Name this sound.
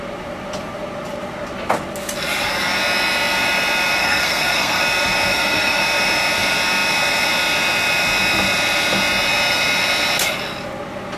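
heat gun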